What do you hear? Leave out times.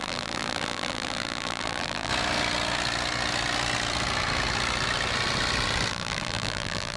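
Vintage tractor engine running steadily.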